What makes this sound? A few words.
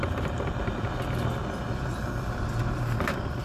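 clock radio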